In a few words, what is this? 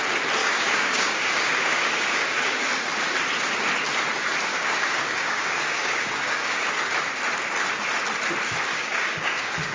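applause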